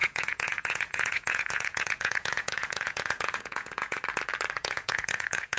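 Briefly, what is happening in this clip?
Rapid, dense crackling clicks close to the microphone, an ASMR trigger that goes on with a couple of brief breaks.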